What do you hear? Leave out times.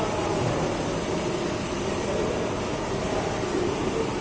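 Steady mechanical hum and whir of running machinery, with faint voices under it.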